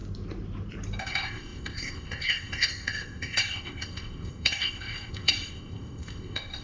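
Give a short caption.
Fork and knife scraping and clinking on a ceramic plate while cutting and eating, in scattered clusters with short ringing tones from the plate.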